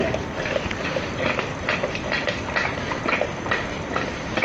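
Bull terrier licking out a plastic yoghurt pot: faint, irregular clicks and taps of tongue and teeth on the plastic, about three a second.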